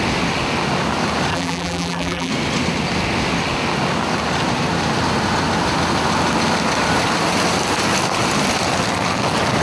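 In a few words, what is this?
road noise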